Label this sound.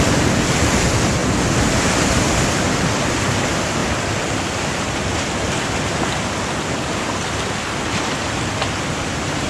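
ocean surf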